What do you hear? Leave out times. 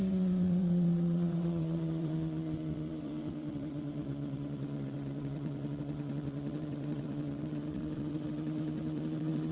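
Stock 1984 Yamaha RD500's 499 cc liquid-cooled V4 two-stroke engine running on the road.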